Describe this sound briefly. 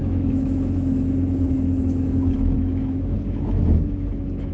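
Hyundai wheeled excavator's diesel engine running steadily while the machine digs, heard from inside the cab.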